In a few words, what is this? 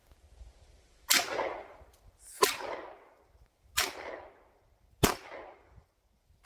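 handgun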